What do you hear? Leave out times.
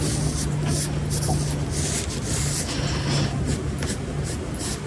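Pencil scratching lightly on paper in many short strokes as a circle is sketched, quiet throughout.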